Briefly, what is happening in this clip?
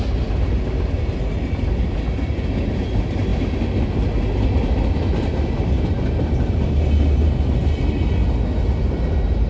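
Norfolk Southern mixed freight train's cars (covered hoppers, boxcars, gondolas) rolling by: a steady low rumble of steel wheels on the rails with faint scattered clicks.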